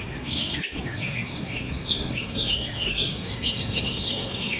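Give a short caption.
Kachori deep-frying in hot oil in a pan: a steady sizzle with bursts of crackling and popping that come and go.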